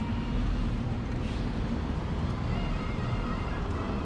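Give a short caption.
Steady rumbling wind and road noise from riding a fat-tire e-bike, with a few light clicks.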